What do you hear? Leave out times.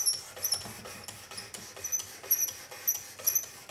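The 600-grit sharpening stone of a Work Sharp Precision Adjust sharpener being stroked back and forth along a Gerber folding knife's blade.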